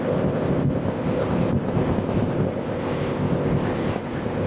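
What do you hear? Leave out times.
Motorboat underway at steady towing speed: a steady engine drone under the rush of the churning wake, with wind buffeting the microphone.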